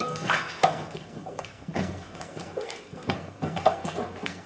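Glass bowls and dishes clinking and knocking on a stone countertop as washed lemons are handled, in short irregular knocks.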